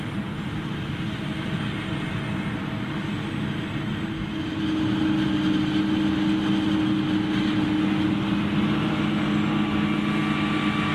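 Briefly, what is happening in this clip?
John Deere 8500i self-propelled forage harvester running under load while chopping maize, together with the tractor hauling the silage wagon alongside: a steady, loud engine drone.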